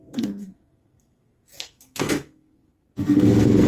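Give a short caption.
Industrial lockstitch sewing machine stitching a ribbon binding along the edge of a patchwork quilt block in short runs.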